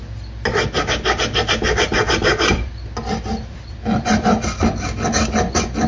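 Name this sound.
file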